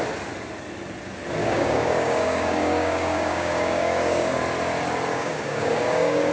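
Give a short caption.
Backpack mist blower's small petrol engine running at high throttle with a steady drone.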